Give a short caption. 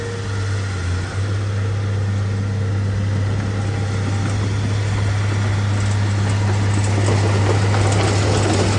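Heavy diesel engine of earthmoving machinery running steadily.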